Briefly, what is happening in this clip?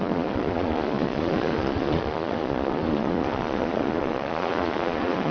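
Whitewater of a river rapid rushing steadily around the kayak, with some wind buffeting the microphone.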